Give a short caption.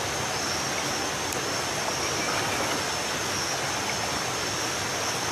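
Outdoor ambience of running water from a spring-fed stream, a steady rushing hiss.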